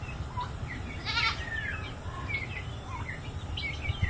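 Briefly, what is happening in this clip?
Farmyard animal calls.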